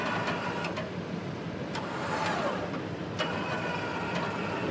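Nissan pickup truck's engine running steadily while the truck is pulled off a rock, with a few sharp clicks and knocks. A higher whine comes and goes twice.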